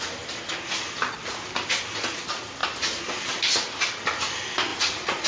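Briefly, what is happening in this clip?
Footsteps and shoe scuffs on stone stairs climbing a narrow stairwell.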